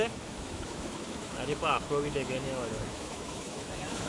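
Two brief snatches of speech, at the very start and about two seconds in, over a steady rush of sea water washing on the rocks.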